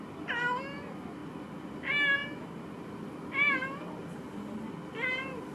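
A Minuet cat gives four short meows, about one and a half seconds apart. It is the call this cat makes when it has caught its favourite toy and is showing it off.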